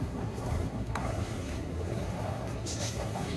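A ladle stirring rasam in a metal pot to mix in the freshly poured tempering, with a few clinks of the ladle against the pot over a steady low rumble.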